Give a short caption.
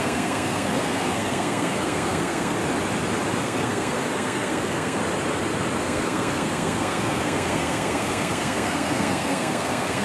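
Small waterfall pouring over a rock ledge into a pool: a steady, unbroken rush of falling water.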